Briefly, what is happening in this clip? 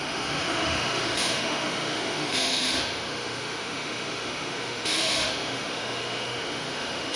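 Surface grinder grinding metal rings on a magnetic chuck.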